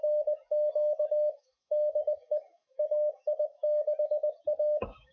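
Morse code: a single mid-pitched tone keyed on and off in dots and dashes, ending about five seconds in with a short thump.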